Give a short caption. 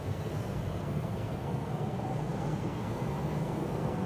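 Keihan 800 series train, with TOYO IGBT VVVF inverter, pulling out of an underground station.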